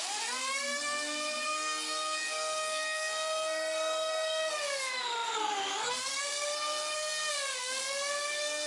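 Accurate electric power planer cutting a foam surfboard blank: a loud, high-speed whine that sags in pitch and climbs back several times as the cutter works across the foam.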